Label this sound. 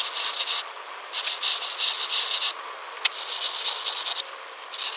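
dip pen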